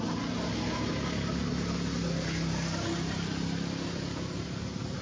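A motor vehicle's engine running, growing louder through the middle and easing off again, as it passes.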